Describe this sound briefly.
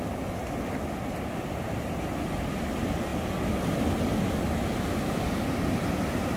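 Rough sea surf, a continuous heavy wash of breaking waves that slowly swells and eases.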